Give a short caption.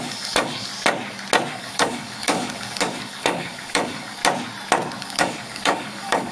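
Claw hammer driving nails into a wooden frame.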